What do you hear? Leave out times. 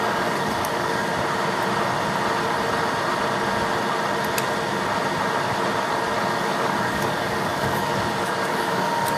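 Milling machine spindle running steadily, a constant machine hum made of several fixed tones, while a drill bores a screw hole through a small steel thrust plate.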